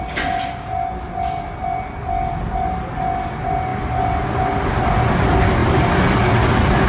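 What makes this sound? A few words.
level crossing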